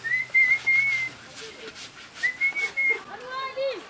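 A person whistling: two short, high, nearly steady whistled phrases, the second starting about two seconds after the first. A voice starts near the end.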